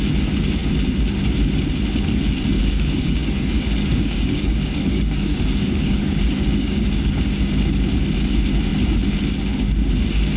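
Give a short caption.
Mercruiser 496 HO big-block V8 of a Warlock 25 SXT catamaran powerboat running steadily at speed, a constant engine drone mixed with the rush of wind and water.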